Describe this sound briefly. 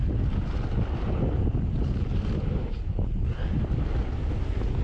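Wind rushing over the microphone of a mountain bike riding fast down a dirt and gravel trail, with tyres rolling over the ground. Scattered short knocks and rattles come from the bike over bumps.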